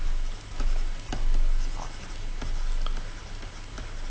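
Stylus writing on a tablet: a run of light taps and short scratches as a handwritten word is written, over a steady low hum.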